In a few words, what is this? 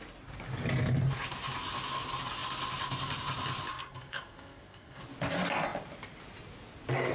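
stirring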